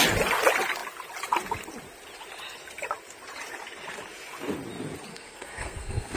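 Light splashes and drips of double-bladed kayak paddles dipping into shallow water, with the loudest splash right at the start and smaller scattered splashes after.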